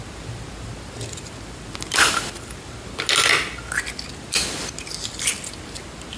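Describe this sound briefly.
Sticky slime being handled: store-bought slime pulled from plastic tubs and pressed into a basin of mixed slime, making irregular crackling, popping and squishing sounds, with some sharper pops and clicks of the plastic containers.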